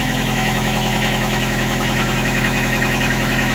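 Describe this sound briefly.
Jacobsen LF 550 reel mower's diesel engine: a few clicks.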